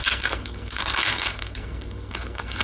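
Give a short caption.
Trading-card booster pack wrapper being torn open and crinkled by hand, in several short crackly bursts.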